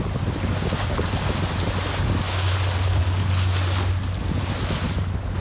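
Motorboat underway: a steady low engine drone under the rush of the wake and spray along the hull, with wind buffeting the microphone in gusts.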